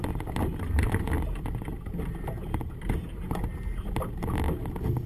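Gusty wind buffeting the microphone and a flag flapping on its staff, over the low rumble of a small boat's outboard motor.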